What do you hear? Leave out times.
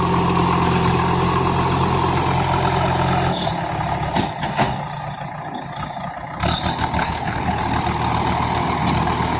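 JCB 3DX backhoe loader's diesel engine running steadily as the front bucket pushes and lifts soil.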